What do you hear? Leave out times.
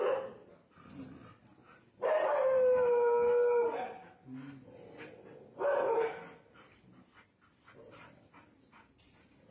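A dog howling: a short cry.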